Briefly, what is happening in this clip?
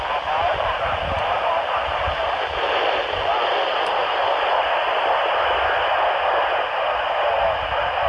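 AO-91 satellite's FM downlink through a Yaesu FT-470 handheld's speaker: narrow-band hiss with garbled voices of stations calling through the satellite.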